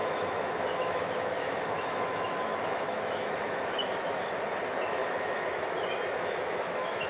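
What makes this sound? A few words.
train wheels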